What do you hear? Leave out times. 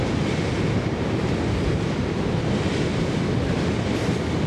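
Florida East Coast Railway mixed freight cars rolling past across a railroad bridge: a steady rumble of wheels on rail with a continuous run of clicks as they pass over rail joints.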